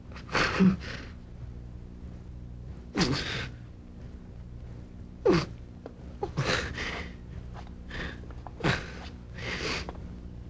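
A man sobbing: about six sharp, breathy sobs and gasps, a second or two apart, over a faint steady hum.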